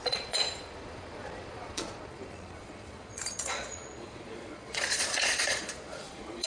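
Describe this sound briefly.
Irregular clinks and taps of a porcelain cappuccino cup, saucer and stainless milk pitcher being handled on a bar counter.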